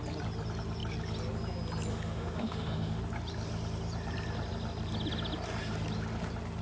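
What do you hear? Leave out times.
Steady trickling, pouring water over a low steady hum, with small scattered clicks.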